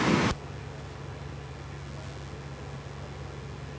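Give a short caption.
Steady low drone of a Cessna 172G's engine and propeller at reduced power on final approach, heard faintly through the headset intercom.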